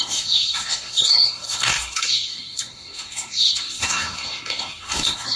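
Caged canaries giving short, high chirps at intervals, with a few sharp clicks about one and a half seconds in and near the end.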